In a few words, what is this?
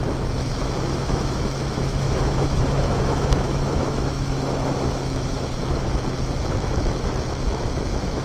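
motorcycle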